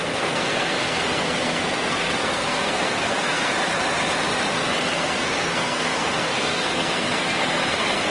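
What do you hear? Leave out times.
Helicopter engine and rotor noise heard from inside the cabin in flight: a loud, steady drone with a faint even hum running through it.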